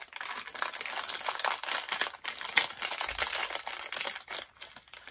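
Thin plastic packaging crinkling and rustling as a small toolkit pouch is opened by hand and its contents are pulled out, with a run of irregular crackles and clicks that dies away near the end.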